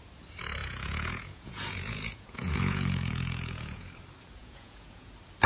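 Sleeping yellow Labrador snoring loudly: two airy breaths, then a longer, low, rattling snore. Near the end comes a single short, sharp knock, the loudest sound.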